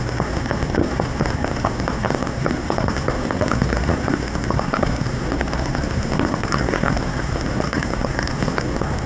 Sound effects > Other
Candle. Fire. Match
Burning candle Recorded that sound by myself with Recorder - H1 Essential
Fire, Match, Candle